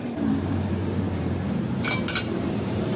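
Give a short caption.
Metal-turning lathe running, its cutting tool turning a steel truck rim plate: a steady machine drone.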